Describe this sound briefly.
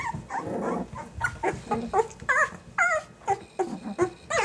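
Litter of two-week-old Rottweiler puppies growling and squealing in short, pitch-bending cries.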